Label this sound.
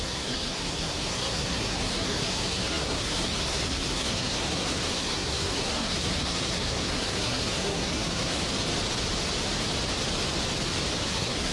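waterfall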